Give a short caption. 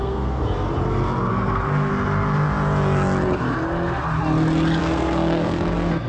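Drift cars sliding through a corner at close range: engines revving hard, their pitch rising and falling several times as cars come through, over the screech of tyres sliding sideways.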